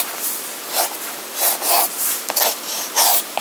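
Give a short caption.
Writing by hand on a sheet of paper: a series of short scratchy strokes with brief pauses between them as characters are drawn stroke by stroke.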